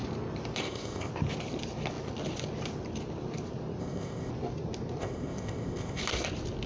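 Paper airplane's printer paper rustling and crackling as its wings are folded down and creased by hand, with scattered faint crinkles and a louder crisp rustle about five and a half seconds in.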